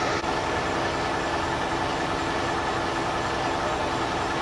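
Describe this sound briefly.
Steady idling of vehicle engines, a constant low hum with a few steady tones. The sound changes abruptly several times.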